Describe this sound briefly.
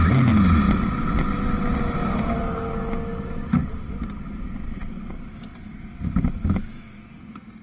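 Sport motorcycle engine running under way with wind rushing past, its revs rising and falling several times as it rides through the bends.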